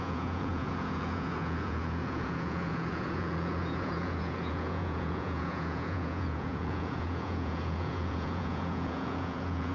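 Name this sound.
tank engine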